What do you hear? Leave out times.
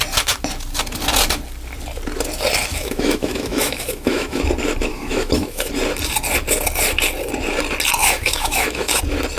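Close-miked chewing and crunching of a mouthful of powdery packed ice, a steady run of small crackles and crunches.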